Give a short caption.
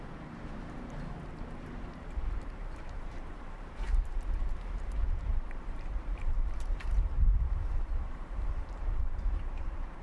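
A cat eating wet food.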